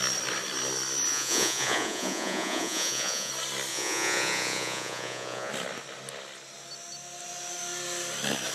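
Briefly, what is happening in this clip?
Electric Mikado Logo 700 XXTreme RC helicopter in flight: its rotor blades hum and whoosh, with the pitch rising and falling as it swoops past and manoeuvres.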